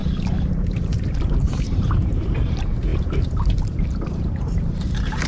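Seawater lapping and splashing against the hull and outrigger floats of a small outrigger boat, with scattered small trickles and drips over a steady low rumble.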